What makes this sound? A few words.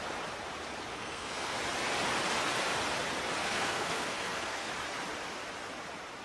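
ocean waves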